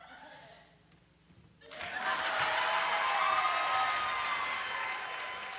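Audience applause that breaks out suddenly about one and a half seconds in, after a brief hush, then slowly fades.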